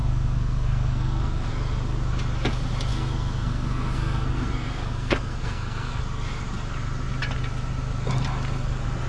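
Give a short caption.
A vehicle engine running steadily with a low hum, while pieces of scrap metal being handled and loaded knock and clank now and then.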